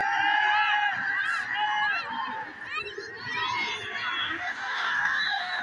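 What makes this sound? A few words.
crowd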